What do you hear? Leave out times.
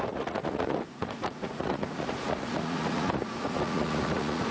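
Botnia Targa 35 motorboat under way at speed: wind buffeting the microphone over the rush of water.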